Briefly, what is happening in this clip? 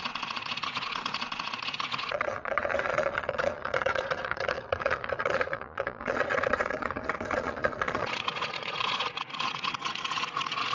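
Many marbles rolling and clattering down a plastic marble run: a continuous rolling rattle full of small clicks as they knock against each other and the plastic chutes, tubes and spiral bowls.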